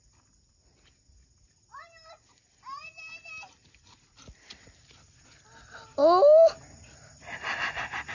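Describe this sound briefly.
Mostly quiet outdoor air with a few faint distant calls.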